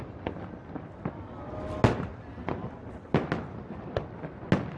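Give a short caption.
Aerial fireworks shells bursting over the bay in an irregular string of booms, a dozen or more, each with a short rumbling tail over a steady crackling haze.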